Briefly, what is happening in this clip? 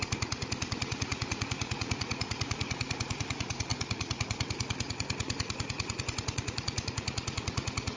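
A tubewell pump's engine chugging steadily with a fast, even beat.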